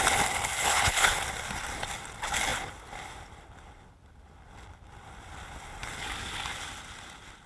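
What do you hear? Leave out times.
Underwater camera housing dragged and bumped across a gravelly, shell-strewn seabed: a gritty scraping and crunching rush that surges and fades several times.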